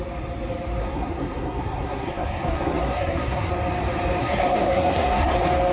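Electric locomotive hauling a freight train approaches, with a steady two-note whine over the running noise, growing steadily louder as it nears.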